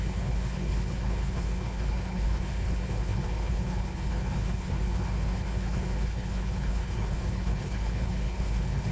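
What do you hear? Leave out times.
Car engine idling steadily, heard from inside the car.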